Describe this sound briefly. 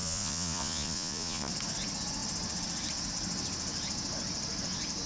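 Steady high-pitched insect chorus, with a few faint clicks.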